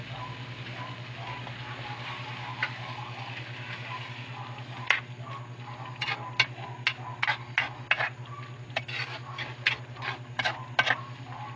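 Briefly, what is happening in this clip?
Pork and liver adobo bubbling and sizzling in a metal pan, with a spoon stirring and knocking against the pan in clusters of sharp clicks. A steady low hum runs underneath.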